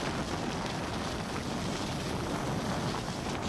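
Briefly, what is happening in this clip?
Steady rushing noise of skiing downhill: wind buffeting the microphone and skis sliding over packed snow.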